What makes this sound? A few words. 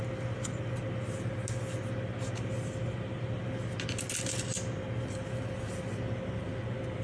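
nail swatch stick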